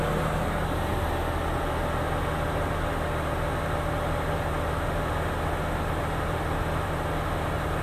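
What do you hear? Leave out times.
Steady drone of a light aircraft's engine and propeller heard inside the cockpit.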